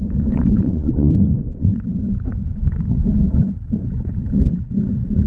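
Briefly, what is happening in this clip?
Underwater sound of a swimmer and the water around a handheld camera: a splash as it goes under.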